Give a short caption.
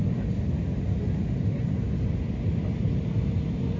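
Steady low rumble of engine and airflow noise inside the passenger cabin of an Airbus A320 on its landing approach, with a faint steady hum running through it.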